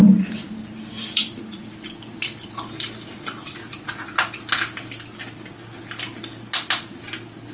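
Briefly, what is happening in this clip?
Cooked king crab leg shells being snapped and pulled apart by hand close to the microphone.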